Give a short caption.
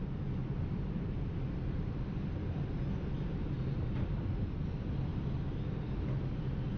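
New York City subway train in motion: a steady, unbroken low rumble with no letup.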